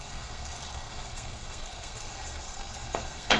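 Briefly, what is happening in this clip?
Oil and masala in a kadai sizzling with a steady, even hiss.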